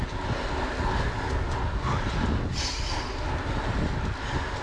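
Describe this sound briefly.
Wind buffeting the microphone of a camera riding on a mountain bike at speed, with tyre rumble on asphalt: a loud, steady, low rushing noise.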